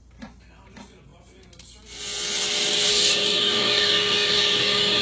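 Woodworking power tool running into wood, starting about two seconds in: a loud steady hiss with a steady whine.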